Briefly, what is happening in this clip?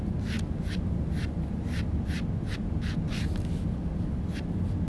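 Fine-tip ink pen scratching across paper in many quick, short hatching strokes, heard as irregular rapid ticks over a steady low room hum.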